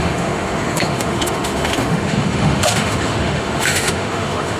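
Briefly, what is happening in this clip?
A few light clinks and knocks as a brass plate and a steel bowl are handled on a countertop, over a steady low background rumble.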